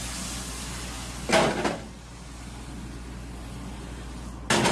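Crepe batter sizzling as it is poured into a hot cast-iron skillet, with the pan clattering loudly twice, about one and a half seconds in and again near the end, as it is handled and swirled. A fainter hiss runs between the two clatters.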